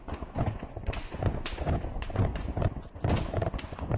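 Irregular thuds, knocks and rustling of a fighter moving through undergrowth: footsteps and gear knocking against a body-worn camera, several knocks a second.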